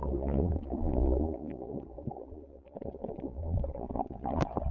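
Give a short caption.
Water splashing and sloshing as a hand stirs it, with several sharp clicks.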